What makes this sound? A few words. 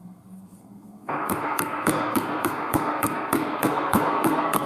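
sandpaper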